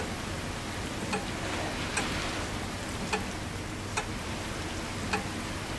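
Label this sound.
clock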